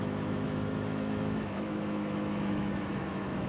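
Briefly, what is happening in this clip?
Zontes G1's single-cylinder four-stroke engine pulling at road speed.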